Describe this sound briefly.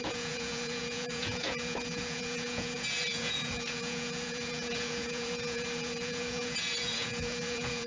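A woodworking shop machine runs steadily with a low hum. Wooden boards knock and clatter now and then as they are handled, with a few short rasping bursts among them.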